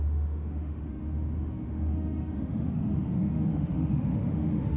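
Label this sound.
traffic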